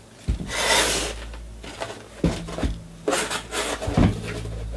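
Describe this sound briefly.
Cardboard shipping case being handled, cut open and unpacked by hand.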